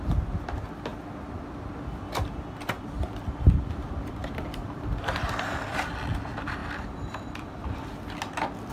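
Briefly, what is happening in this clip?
Packaging being handled during an unboxing: a cardboard headphone box sliding and scraping, plastic tray and bags crinkling, and scattered taps and clicks on the tabletop.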